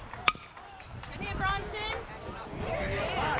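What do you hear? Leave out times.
Voices of players and spectators talking around a baseball field.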